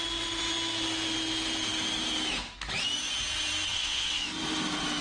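Cordless drill driving a screw through a wall-mounted board into a wall stud. It runs in two long steady bursts with a brief stop about two and a half seconds in, and the motor's whine drops in pitch near the end of each run as it loads up.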